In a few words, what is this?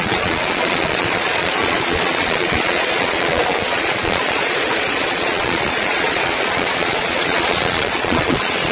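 rain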